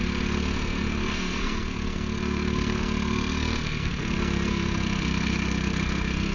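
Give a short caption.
Go-kart engine heard from on board the kart, running hard while lapping. Its pitch rises and falls in long sweeps as the kart accelerates and slows for corners.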